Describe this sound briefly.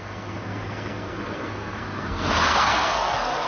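A car's engine approaches, growing steadily louder.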